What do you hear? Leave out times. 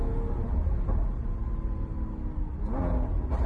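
Sports car's engine and exhaust heard from inside the cabin, revving up with a rising pitch.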